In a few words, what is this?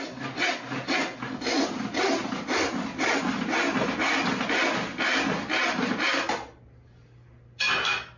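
handsaw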